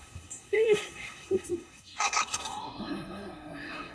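A few short, high-pitched animal cries, the last ones wavering in pitch.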